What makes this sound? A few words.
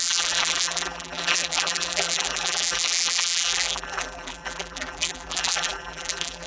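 plastic bag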